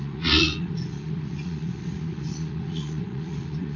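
Steady low hum and hiss on an old cassette recording of a quiet room, with one short noise about half a second in.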